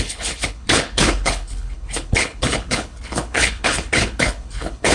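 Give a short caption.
A deck of oracle cards being shuffled by hand.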